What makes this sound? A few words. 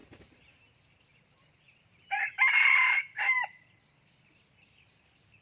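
rooster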